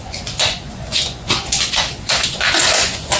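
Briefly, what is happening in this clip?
Plastic wrapping on a hardcover graphic novel crinkling and tearing as it is pulled open by hand.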